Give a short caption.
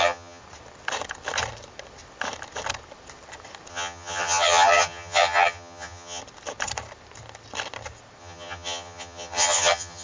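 Craft knife cutting through white card along a steel ruler.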